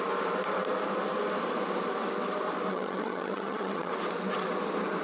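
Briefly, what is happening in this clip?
A steady buzzing drone, with a few faint light clicks over it.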